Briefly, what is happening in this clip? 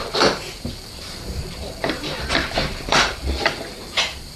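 A string of light clicks and knocks from small objects being handled by hand at a table.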